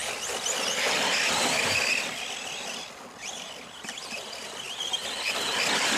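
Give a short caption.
Arrma Senton 3S BLX RC short course truck's brushless motor and drivetrain whining as it is driven over rough grass. The high-pitched whine swells up and fades away in three long bursts of throttle.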